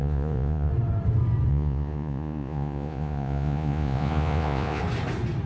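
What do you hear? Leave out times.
MGT6D low-floor tram's electric traction drive whining in several tones that fall steadily in pitch as the tram slows, over a steady low hum.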